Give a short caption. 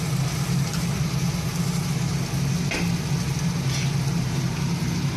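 Food frying in a steel kadai as a spatula stirs it, over a steady low hum.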